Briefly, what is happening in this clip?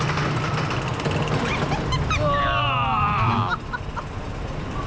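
Wild mouse roller coaster car running along its track: a loud, steady rumble of the wheels with wind noise on a rider-held camera.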